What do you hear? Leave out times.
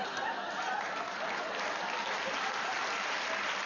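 Audience laughing and applauding.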